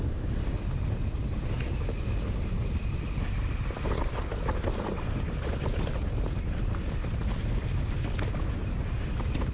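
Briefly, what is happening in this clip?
Wind buffeting the microphone of a mountain bike rider descending a rough dirt trail, with steady tyre rumble and occasional knocks and rattles from the bike over the ground.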